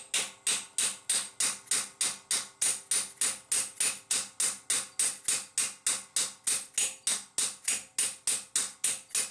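Hammer tapping lightly and steadily on a steel ball joint cup and plate held against the crankshaft bolt's washer, about four strikes a second, each with a short metallic ring. The taps are driving the Hemi V8's harmonic balancer onto the crankshaft a little at a time.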